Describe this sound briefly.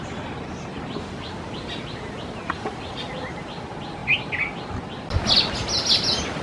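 Baya weavers calling.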